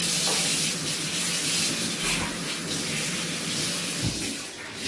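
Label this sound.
water tap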